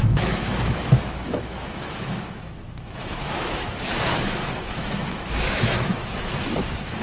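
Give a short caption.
Heavy storm rain pelting a car's roof and windshield, heard from inside the cabin, with scattered louder taps from big drops.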